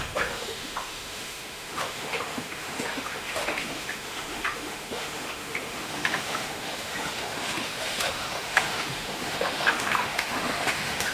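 Ironing: a steam iron sliding and being set down on cloth over an ironing board, with light, irregular clicks and fabric rustles.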